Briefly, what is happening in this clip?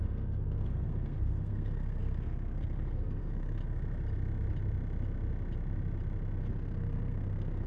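Semi-truck's diesel engine running under way, heard from inside the cab.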